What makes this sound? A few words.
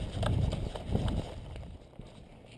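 airsoft gun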